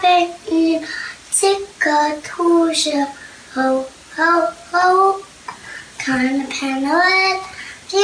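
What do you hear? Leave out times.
A young child's solo singing voice, unaccompanied, high-pitched, in short phrases with brief pauses between them.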